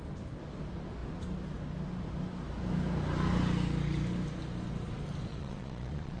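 City street traffic noise on wet roads, with a vehicle passing close by about three seconds in: its engine hum and tyre hiss swell for about a second and a half and then fade.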